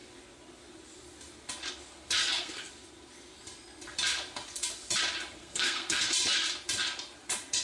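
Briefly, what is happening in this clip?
Popcorn popping in a West Bend Stir Crazy electric popper.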